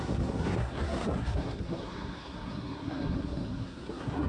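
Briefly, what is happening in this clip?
Wind rushing over the microphone, mixed with the hiss and scrape of edges sliding over snow on a downhill run.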